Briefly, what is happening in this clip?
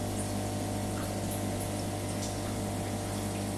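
Steady low hum of running aquarium equipment, with faint water trickling and dripping.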